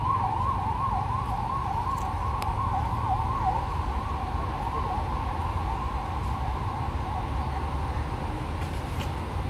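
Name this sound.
siren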